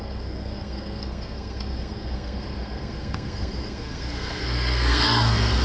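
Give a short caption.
Steady low rumble of a car heard from inside its cabin.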